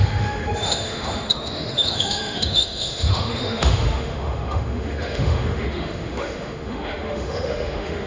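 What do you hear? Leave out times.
Echoing gym sound during a volleyball match: a volleyball thudding several times, short high squeaks of athletic shoes on the hardwood court, and players' voices in the background.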